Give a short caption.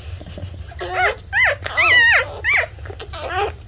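Newborn Shih Tzu puppies squeaking and whimpering while they nurse: many short, high-pitched, wavering cries that come in clusters and overlap.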